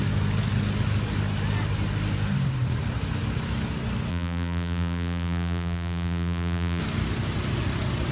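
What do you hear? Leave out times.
Two ATV engines running in deep mud while one quad tows the other out on a line.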